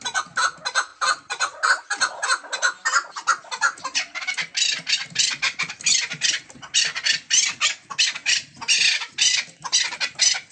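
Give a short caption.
Chukar partridge calling: a long run of rapid, repeated clucking notes.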